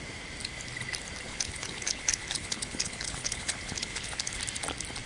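Kitten eating boiled meat and egg from a bowl of broth: quick wet lapping and chewing clicks, thickest and loudest in the middle.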